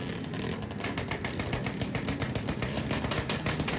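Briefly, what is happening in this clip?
Many motorcycle and tricycle engines revved hard through loud open exhausts, a continuous dense crackle of rapid pops from the pipes.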